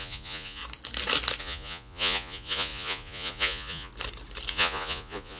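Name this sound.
foil wrapper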